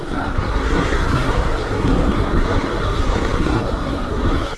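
Motocross bikes' engines running while being ridden, with rumbling, rattling road noise close to the microphone; it cuts off suddenly about four and a half seconds in.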